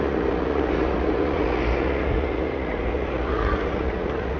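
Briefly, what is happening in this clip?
A vehicle engine running at a steady speed on the move, a steady hum with road noise underneath.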